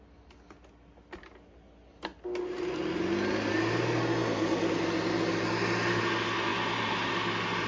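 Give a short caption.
Hoover Convertible U4401 upright vacuum, fitted with a 12-blade metal fan and a metal beater-bar brushroll: a few clicks.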